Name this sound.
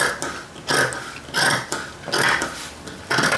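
scissors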